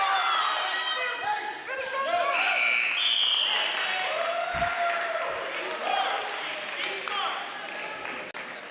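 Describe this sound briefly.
Several people shouting over one another in a large gym.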